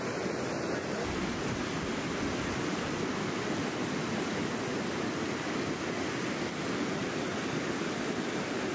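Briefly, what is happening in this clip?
Loud, steady rush of a fast river running over rocks in rapids.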